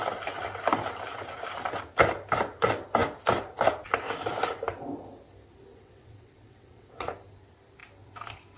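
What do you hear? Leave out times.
Wire balloon whisk beating pancake batter of eggs, sugar and flour in a bowl, the wires clicking and scraping against the bowl in rapid strokes.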